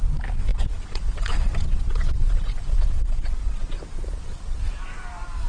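A dog eating raw meat from a stainless steel bowl: scattered wet chewing and licking clicks over a heavy low rumble that dominates the sound.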